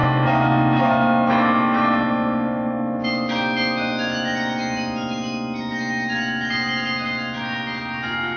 Bruxelles, Belgique - Brussels carillon
Gilles Lerouge, playing at the Brussels carillon on the Christmas Day. He's a player coming from Saint-Amand les Eaux in France.
Big thanks to Pierre Capelle and Thibaut Boudart welcoming me in the tower.